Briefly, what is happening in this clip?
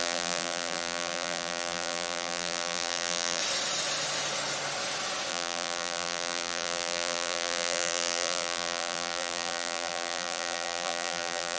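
Vertical band saw running steadily and cutting a wooden furniture-leg blank along a curved line.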